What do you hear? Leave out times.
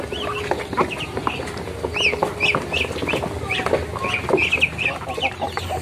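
Feeding Muscovy ducks and chickens giving many short, high chirping and clucking calls.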